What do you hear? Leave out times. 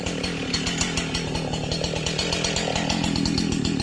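A two-stroke Husqvarna chainsaw at full throttle, cutting through a log.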